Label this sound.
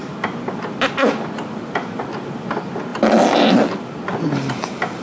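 baby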